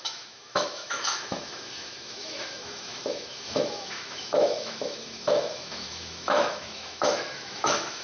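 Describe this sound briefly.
Wooden pestle pounding boiled bananas in a stainless steel pot, mashing them into nilupak.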